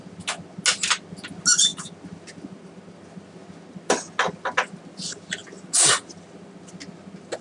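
Clicks and knocks of small plastic and metal projector parts being handled on a workbench, the loudest a sharp knock about five and a half seconds in, then a short scraping rustle near the end, over a steady low hum.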